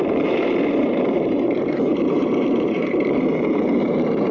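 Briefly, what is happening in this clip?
Simulated V8 engine sound from the RC crawler's sound system, a continuous loud rumble as the Axial SCX10 scale truck crawls along.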